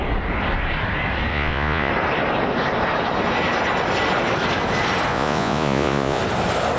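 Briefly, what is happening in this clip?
Boeing 737-500 airliner's CFM56 turbofan engines on landing approach, passing close by.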